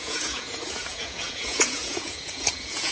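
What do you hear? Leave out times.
Tall grass and weeds rustling and crackling as they are brushed and pushed aside, with a few sharp snaps of stems.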